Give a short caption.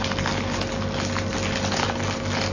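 Small plastic packet crinkling and crackling as it is worked open by hand, in irregular light crackles over a faint steady hum.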